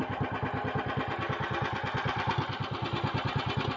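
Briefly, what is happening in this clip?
Small engine of a motorized outrigger fishing boat running steadily under way.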